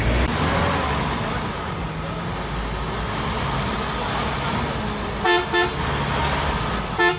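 An off-road 4x4's engine running steadily, with a car horn tooted in two quick double beeps: one pair about five and a half seconds in, another just before the end.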